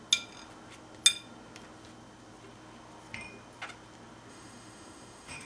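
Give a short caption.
Wooden chopsticks clinking against a ceramic bowl while soft microwaved eggplant pieces are turned over: scattered short, sharp clinks with a brief ring.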